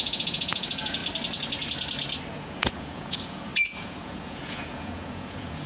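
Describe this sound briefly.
Budgerigars in an aviary.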